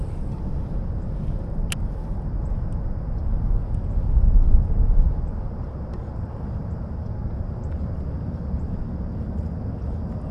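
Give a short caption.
Baitcasting reel being cranked on a lure retrieve, with scattered sharp clicks and knocks of rod and kayak handling.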